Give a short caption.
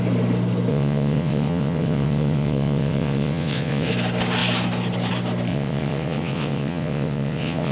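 Steady electric hum of a saltwater aquarium's pump, with a few brief faint trickling water sounds over it.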